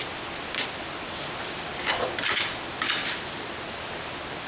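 A few short, light clicks and rustles of hands handling embroidery-floss strings on a clipboard: one about a second in, then a small cluster between two and three and a half seconds.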